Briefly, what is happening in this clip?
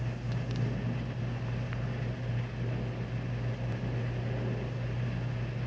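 A steady low hum under a constant hiss, with a few faint ticks and no thunder.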